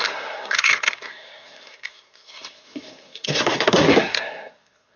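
Frozen, frost-covered ide being laid back onto a pile of frozen fish in a container. There are two bursts of handling noise, one at the start and a louder one about three and a half seconds in.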